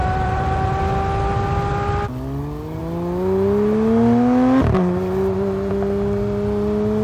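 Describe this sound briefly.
Porsche 992 GT3's naturally aspirated 4.0-litre flat-six accelerating hard through the gears. Its pitch climbs steadily and drops sharply at each upshift.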